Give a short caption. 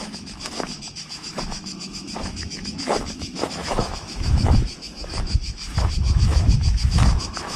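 A steady, shrill chorus of insects chirring high, with footsteps crunching on dry grass and loose stones as short clicks throughout.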